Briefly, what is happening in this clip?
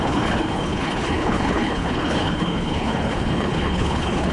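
Motorhome driving, heard from inside the cabin.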